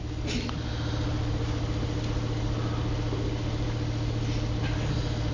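An engine running steadily: a low, even hum over a rumble that builds about half a second in and cuts off suddenly near the end.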